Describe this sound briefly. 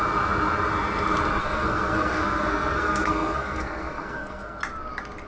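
Hot air rework station blower running steadily.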